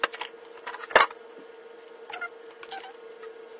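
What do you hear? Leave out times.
Sped-up clicks, taps and rattles of makeup containers and a plastic makeup case being handled.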